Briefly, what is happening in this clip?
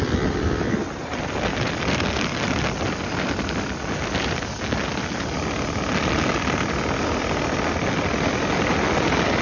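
Several dirt bike and supermoto engines running and revving at road speed.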